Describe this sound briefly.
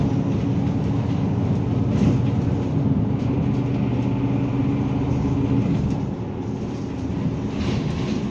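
Cabin sound of a Mercedes-Benz Citaro G articulated bus under way: a steady engine hum with road noise, a higher whine that comes and goes, and occasional knocks and rattles from the interior.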